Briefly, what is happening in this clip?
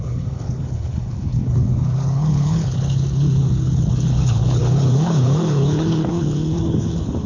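Dune buggy with a Suzuki RF600 four-cylinder motorcycle engine driving closer over rough ground. The engine note rises and falls with the throttle.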